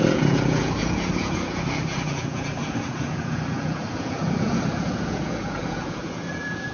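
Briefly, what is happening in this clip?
Diesel engines of heavily loaded trucks running under load as they crawl past one after another.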